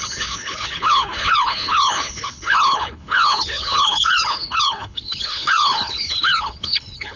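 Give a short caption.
A crowd of greylag geese and gulls calling, a dense run of short repeated calls with a few brief lulls.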